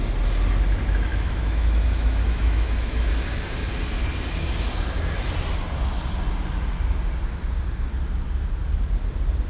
Strassenverkehr am Ampelübergang am frühen Nachmittag
soundmap nrw: topographic field recordings & social ambiences